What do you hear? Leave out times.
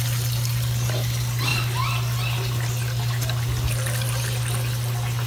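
Water trickling through the bamboo NFT channels of an aquaponic system over a steady low hum.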